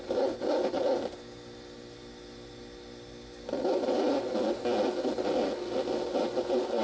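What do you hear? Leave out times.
Homemade optical sound-on-film playback: 35mm film with an optical audio track is pulled by hand past a slit and LED photodetector and comes out of the speakers as harsh, noisy sound.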